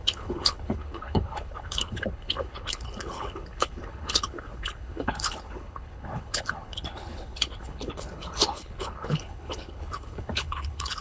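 Two people chewing pork knuckle and rice close to the microphone: a run of irregular wet mouth clicks, smacks and small crunches.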